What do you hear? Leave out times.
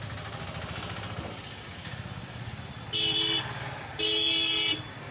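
Vehicle horns honking over road traffic noise: two short toots.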